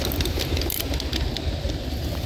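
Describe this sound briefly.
Small plastic model-railway figures clicking and clattering as they are picked off a station platform and dropped into a plastic storage bin.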